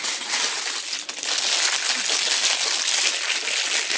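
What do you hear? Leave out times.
Cardboard lens box and paper packing handled with scattered rustles and light taps.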